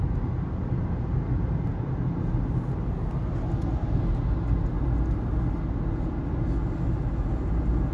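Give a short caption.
Steady low rumble of road and engine noise inside a moving car.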